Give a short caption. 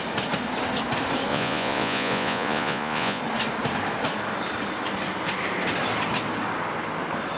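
Passenger coaches rolling through a set of switches: a rapid clickety-clack of wheels striking the points and rail joints over a steady rumble.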